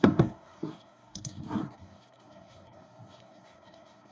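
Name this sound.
clicks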